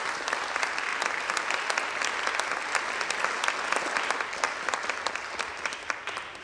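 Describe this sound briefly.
Audience applauding in a concert hall.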